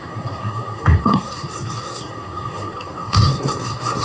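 Short knocks of a wooden rolling pin on a marble rolling board as a puri is rolled out: a double knock about a second in and another past three seconds, over a faint steady high hum.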